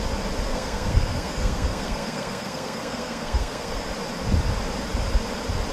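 Steady background hiss with a faint high whine running through it, like a fan or air-conditioner in the room, and a few soft low bumps scattered through.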